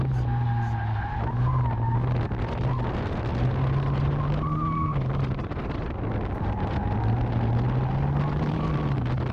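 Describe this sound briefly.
Car engine heard from inside the cabin, rising and falling in pitch again and again as the driver accelerates and lifts between cones on an autocross course. The tires squeal briefly in the corners several times.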